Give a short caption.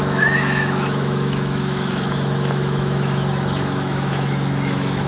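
A machine running with a steady low hum that does not change.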